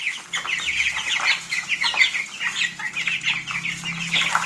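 A brood of young Cornish Cross broiler chicks peeping all together, a constant chatter of many short high chirps overlapping.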